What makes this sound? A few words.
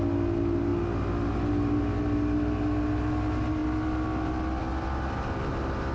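outboard motor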